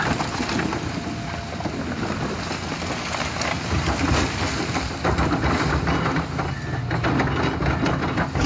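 Excavator engine running as its bucket crushes a car, with repeated crunching, cracking and knocking of the car's metal body. Near the end the sound switches abruptly to a steady low hum.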